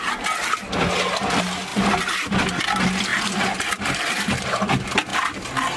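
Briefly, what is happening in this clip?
Loose rubble stones clattering and knocking against each other as they are handled, a dense run of sharp clinks and knocks.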